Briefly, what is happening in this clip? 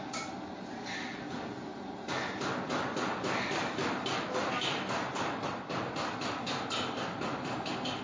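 Rapid metal tapping and scraping on a stainless steel water tank as copper tubing is soldered onto it with a heavy soldering iron.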